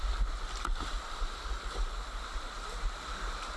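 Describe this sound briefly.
Whitewater rapids rushing steadily around a kayak, heard from on board, with a deep rumble on the microphone underneath.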